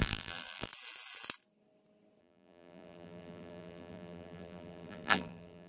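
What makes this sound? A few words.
welder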